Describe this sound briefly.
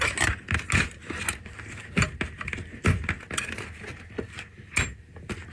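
Steel scissors, clamps and tweezers clicking and clinking against each other and the tabletop as they are turned over by hand: scattered light clicks.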